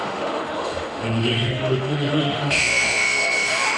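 Basketball arena buzzer sounding one long, steady blare that starts near three seconds in, over crowd chatter.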